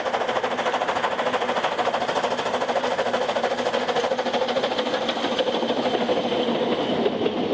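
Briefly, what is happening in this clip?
Narrow-gauge steam train passing: the locomotive working and the carriages rattling by, with a few steady ringing tones above the rumble.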